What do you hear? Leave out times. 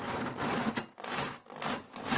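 Electric drill boring through a steel adaptor plate.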